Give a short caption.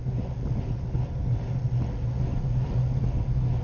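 Steady low rumble of wind on the microphone and tyres on the road from a road bike ridden at racing speed, with a few faint ticks.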